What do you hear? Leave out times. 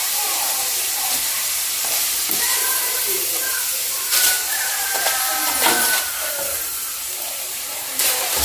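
Glutinous rice dough twists (pinilipit) deep-frying in hot oil in a wok, a steady sizzle. Metal tongs click against the pan several times as the pieces are lifted out.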